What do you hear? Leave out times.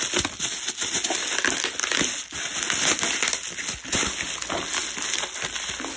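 Plastic bubble wrap crinkling and rustling as it is unwrapped by hand, with irregular crackles and small clicks throughout.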